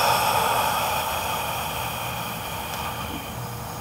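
A long, slow open-mouth sighing exhale, a soft breathy rush of air that fades away over the first two seconds into near silence.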